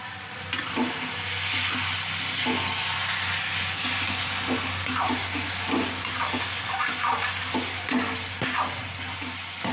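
Zucchini sabzi sizzling in a metal kadhai on a gas stove while a metal ladle stirs it, scraping and knocking against the pan. The knocks start about half a second in, come irregularly, and grow more frequent near the end.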